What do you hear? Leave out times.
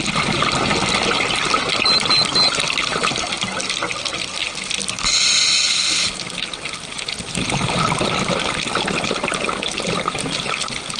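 Scuba diver breathing through a regulator underwater.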